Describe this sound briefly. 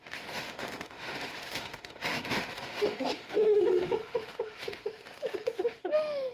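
Sticky marshmallow-coated popcorn being scraped off a spoon with a knife, crinkling and crackling with small clicks of the metal utensils.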